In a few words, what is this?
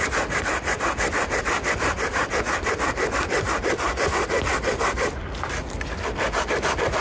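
hand saw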